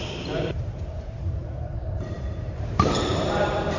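A badminton racket strikes the shuttlecock once about three seconds in, a sharp crack that rings on in a large hall.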